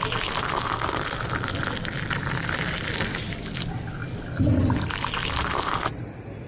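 Coffee pouring from a thermos jug into a porcelain cup, a steady liquid splashing that stops near the end. A brief low bump sounds about four and a half seconds in.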